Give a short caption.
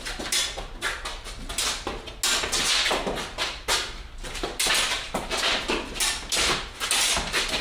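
Fencers' footwork on a concrete floor.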